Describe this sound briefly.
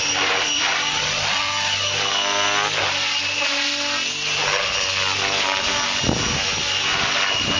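Electric RC helicopter, a Vibe E-8 with a Scorpion 4035 brushless motor, flying 3D aerobatics. Its rotor and motor whine repeatedly rises and falls in pitch as it swoops and flips.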